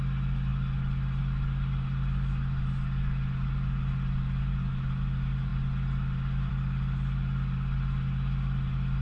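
Ford 460 big-block V8 (7.5-litre) pickup engine pulling at a steady cruise under a towing load of about 9,000 lb, heard inside the cab. It is a steady low drone at one unchanging pitch, with road rumble beneath.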